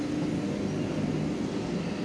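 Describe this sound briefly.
ER9M electric commuter train running past, a steady hum with several held tones over rolling wheel noise. A few sharp clacks sound.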